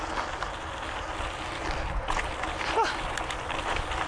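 Mountain bike riding along a dirt trail: wind rumbling on the helmet camera's microphone over tyre and frame noise, with faint rattles and a brief squeak about three seconds in.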